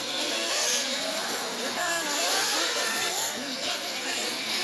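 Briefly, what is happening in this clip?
Several 1/8-scale nitro buggies' small two-stroke glow-fuel engines racing together, their high-pitched whines rising and falling as each car revs and backs off through the jumps and corners.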